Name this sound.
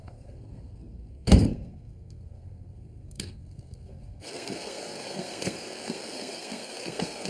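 swimming pool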